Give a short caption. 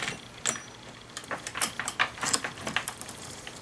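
Chainsaw chain on an Echo CS-330T clinking and rattling as it is looped around the bar by hand.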